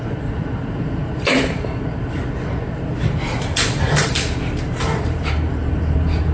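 Two dogs playing: one sharp bark about one and a half seconds in, then a few shorter, quieter play noises in quick succession about two seconds later.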